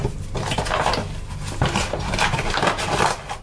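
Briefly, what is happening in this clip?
Foil coffee bag crinkling in the hand as ground coffee is shaken out into a drip coffee maker's filter: a run of short, irregular crackles and rustles.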